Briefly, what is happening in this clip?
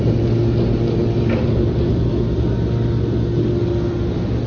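Hydraulic power unit of a scrap metal baler running with a steady hum while the ram pushes a compressed bale of metal shavings out of the chamber.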